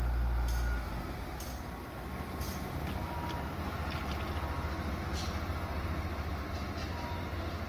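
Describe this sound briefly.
Diesel shunting locomotive HAS 77 running loud with a whine that rises and falls.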